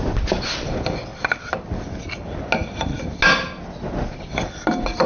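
Light hand-handling sounds of a wooden block and a square being positioned and marked, small scrapes and clicks, with one sharp click and a short ring about three and a half seconds in. The bandsaw is not running.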